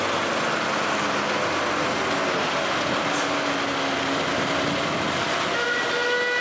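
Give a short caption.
Fire engine sirens from a 1994 Renault and a Volvo FL6 appliance.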